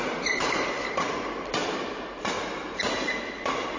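Badminton racket strings striking a shuttlecock in a fast flat drive exchange: six sharp hits about every 0.6 seconds, echoing in a large sports hall.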